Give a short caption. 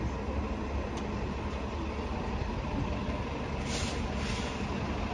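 A New Flyer XD40 city bus's diesel engine idling steadily at a stop with the front door open.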